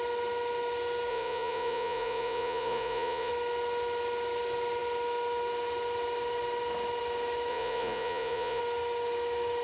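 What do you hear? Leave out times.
A steady droning tone with a higher overtone runs unbroken throughout.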